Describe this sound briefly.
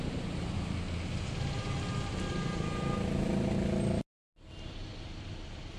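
Street traffic noise: a truck passing close.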